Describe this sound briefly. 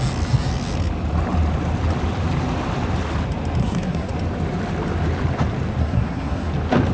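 Small fishing boat's engine running steadily at trolling speed under wind and water noise.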